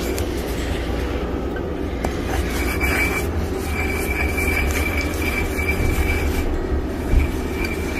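Stone pestle grinding steadily in a three-legged volcanic-stone mortar (molcajete), rasping the dry chili-salt mix against the rough stone. One brief louder knock comes about three-quarters of the way through.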